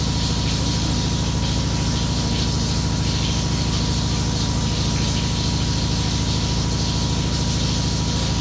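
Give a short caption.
Steady low machine hum that never changes, with a faint constant high tone above it.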